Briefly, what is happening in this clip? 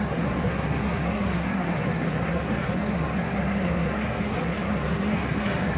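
A large work-vehicle engine running steadily at constant speed: a low, even drone that does not rise or fall.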